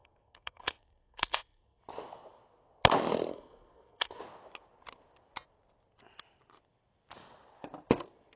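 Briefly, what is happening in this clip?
9mm semi-automatic pistol firing MAXXTECH 115-grain steel-case ammunition, which the shooter found under-pressured and inconsistent.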